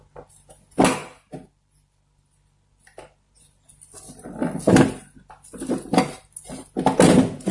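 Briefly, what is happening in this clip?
Plastic back cover of an LED TV being handled and removed.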